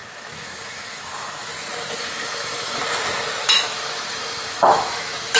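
Onion and spice masala sizzling in a metal karai, the hiss growing gradually louder. Three sharp knocks in the last couple of seconds as dried fish is tipped in from a plate and a metal spatula strikes the pan while stirring.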